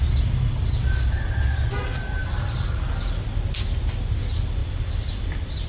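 A small bird chirping over and over, a short high call about every half second, over a steady low rumble. One sharp click sounds about four seconds in.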